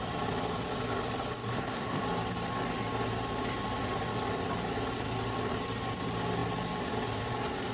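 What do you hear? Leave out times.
Wood lathe running with a steady motor hum while sandpaper is pressed against the spinning wooden spindle, a rough rubbing hiss.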